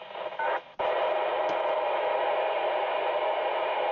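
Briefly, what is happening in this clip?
Radio static from a transceiver's speaker.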